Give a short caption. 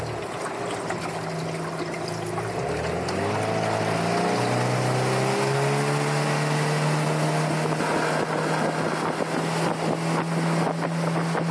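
Small boat's outboard motor.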